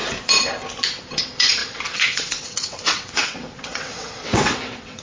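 Hand garlic press crushing garlic cloves: a run of crisp crunches and clicks, about one every half second.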